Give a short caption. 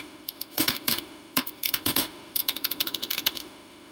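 Typing on a computer keyboard.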